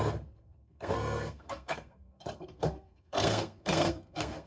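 Power drill with a straight screwdriver bit spinning in a series of short bursts, backing out the slotted tension rods of a Sonor D506 snare drum.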